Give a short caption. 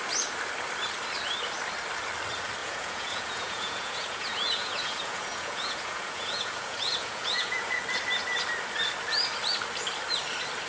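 Small birds chirping and calling.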